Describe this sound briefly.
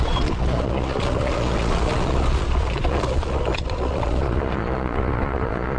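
Wind buffeting the microphone, mixed with tyre and road noise from an electric scooter riding over paving stones and a dirt path.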